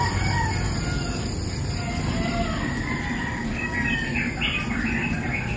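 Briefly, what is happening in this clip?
Domestic chickens calling, with a rooster crowing, over a steady low background hum.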